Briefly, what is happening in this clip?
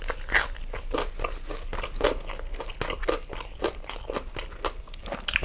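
Close-up chewing and biting on braised ribs on the bone, with a quick run of small wet crunches and clicks.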